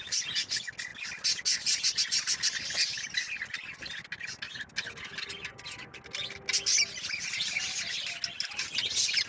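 Budgerigars chattering: a quick run of short, scratchy chirps for the first few seconds, thinning out to scattered chirps, with a louder burst about seven seconds in.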